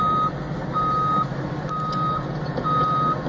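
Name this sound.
bulldozer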